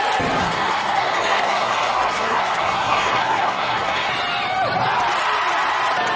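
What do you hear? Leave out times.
Basketball game sound in a large gymnasium: crowd voices and chatter echoing in the hall, with a basketball being dribbled on the hardwood during a fast break.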